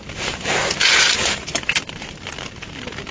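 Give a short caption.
Handling noise from a short winter ice-fishing rod being set back down on its stand on the ice: three brief rustling scrapes.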